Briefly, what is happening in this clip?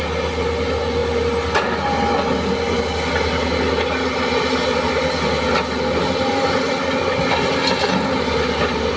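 Diesel engines of hydraulic excavators running steadily as they dig soil, a low, continuous drone with brief higher tones coming and going.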